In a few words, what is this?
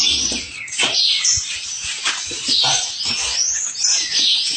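cow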